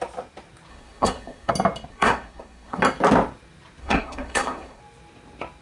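Kitchenware being handled on a countertop: a string of separate knocks and clinks, the loudest a little over one and a half seconds in, as a grinder cup is picked up and moved among jars and a plate.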